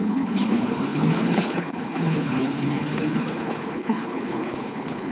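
Indistinct men's voices calling across an outdoor football pitch, with a single sharp knock about one and a half seconds in and a short high-pitched shout near the end.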